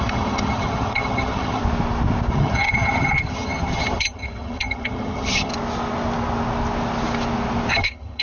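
Metal clinks and knocks of a breaker bar with a 19 mm socket being worked on the serpentine belt tensioner bolt. A short metallic ring comes about two and a half seconds in, then scattered clicks, over a steady low hum.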